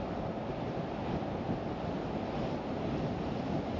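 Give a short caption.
Steady road noise of a car being driven, tyre rumble and wind hiss with most of the sound low down.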